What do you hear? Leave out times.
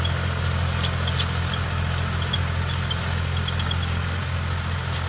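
Preet 4549 tractor's diesel engine running steadily under load while the rear rotavator churns the soil, a dense churning noise over the engine's low drone.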